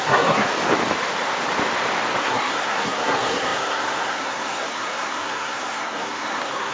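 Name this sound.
wind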